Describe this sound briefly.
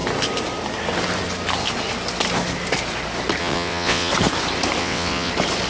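Steady hum with water trickling from a swimming pool's rock water feature, broken by scattered sharp clicks of footsteps on the stone deck.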